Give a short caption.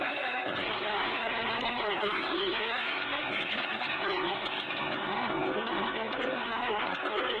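Late model race car's V8 engine running practice laps on an oval track. Its pitch rises and falls again and again as it accelerates and lifts.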